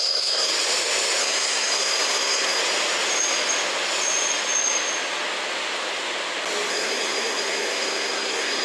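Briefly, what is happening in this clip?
DE10 diesel-hydraulic locomotive creeping in and coming to a stop.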